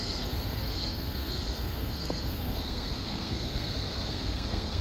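Two sharp clicks, one right at the start and one about two seconds in, from a click beetle on its back snapping its body to flip and jump. Behind them a steady outdoor hiss, with a faint high sound pulsing four times near the start.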